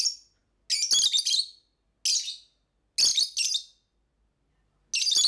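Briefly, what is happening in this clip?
Lovebirds chirping: sharp, shrill, high-pitched calls.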